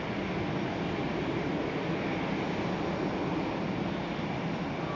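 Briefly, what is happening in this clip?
Jet engines of a Boeing 737 on the runway running steadily.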